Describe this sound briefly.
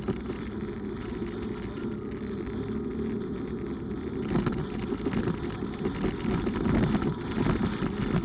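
Bumoto Regnum motorcycle being ridden, its engine running with a steady low note under loud road noise that swells and dips.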